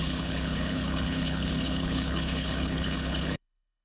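Firman W2000i inverter generator's small four-stroke engine running steadily just after being started. The sound cuts off suddenly near the end.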